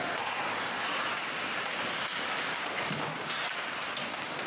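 Ice hockey rink during play: a steady wash of skate-on-ice scraping and arena noise, broken by several sharp clicks of sticks and puck.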